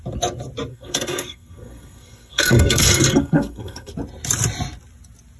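Handling noise from a plastic model-kit parts tree (sprue) being lifted off a cutting mat. It comes in a few short spells, the loudest about two and a half seconds in.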